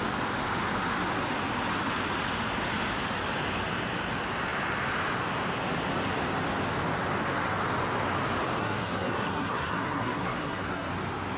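Steady jet roar and rumble of an Airbus A350's twin Rolls-Royce Trent XWB engines as the airliner climbs away after takeoff. The noise swells slightly past the middle.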